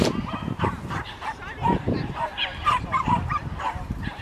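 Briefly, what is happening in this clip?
Dogs barking and yelping in many short, high calls, over repeated low thumps.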